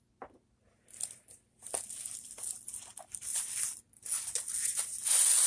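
Plastic packaging crinkling and rustling as a wig is taken out of its bag, in quick bursts that begin about half a second in and grow loudest near the end.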